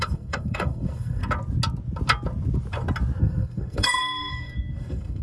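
Ratcheting wrench clicking in quick, uneven runs as it works the ball joint fasteners on a 1991 Toyota 4Runner's front suspension. About three and a half seconds in, a single metallic clang rings out and fades over about a second.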